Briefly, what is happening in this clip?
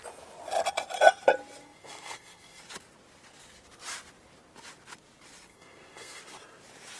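Metal camp cookware clinking and clattering as a pot, a nesting pan, a grill grate and utensils are handled and packed away. The clinks come in a few scattered clusters with quiet stretches between.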